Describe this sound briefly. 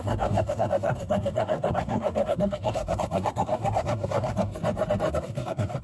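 Fine-tip plastic glue bottle squeezed with its nozzle dragging across kraft cardboard as it lays down lines of glue.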